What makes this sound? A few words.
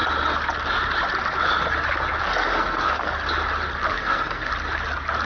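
sea waves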